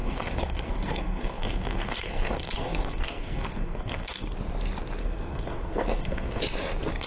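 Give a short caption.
Close-miked chewing and biting of large pan-fried dumplings, with frequent sharp mouth clicks and smacks throughout.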